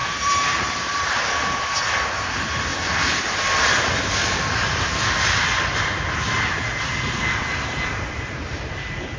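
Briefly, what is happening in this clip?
Jet aircraft engines spooling up.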